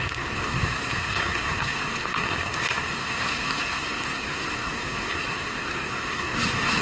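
Campfire embers hissing and crackling as water is poured over them from a plastic bottle to put the fire out, with scattered pops and two sharp cracks about two and two and a half seconds in.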